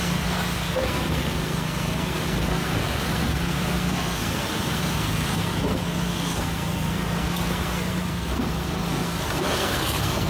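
Motorcycle engine running steadily at low riding speed, a constant low hum, with wind noise on the microphone and motorbike traffic around.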